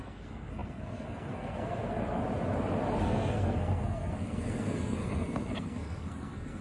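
A car passing along the street: road and engine noise swelling to a peak around the middle and then slowly fading.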